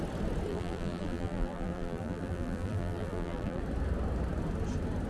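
City road traffic heard from a moving bicycle: a steady wash of car engine and tyre noise over a low, fluctuating rumble.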